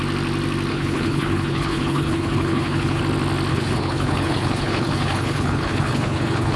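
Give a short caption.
Light aircraft's piston engine and propeller running at low taxi power, a steady drone that grows gradually louder as the plane taxis closer.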